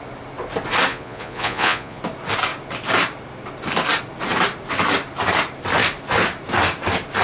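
Sneakers peeling off a freshly painted, still-tacky floor with each step, a sticky crackling sound repeated a couple of times a second that comes quicker near the end.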